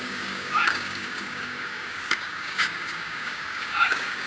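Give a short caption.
Tennis rally on a clay court.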